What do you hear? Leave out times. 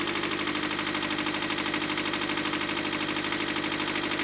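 Mitsubishi MT372 compact tractor's two-cylinder diesel engine running steadily at a low idle.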